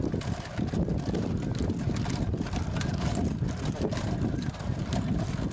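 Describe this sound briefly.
Wind buffeting the microphone in a steady low rumble, with scattered sharp clicks and clacks throughout.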